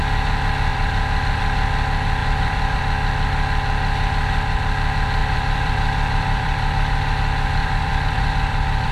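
Powered parachute engine and propeller running steadily in cruising flight, a constant loud drone with no change in pitch.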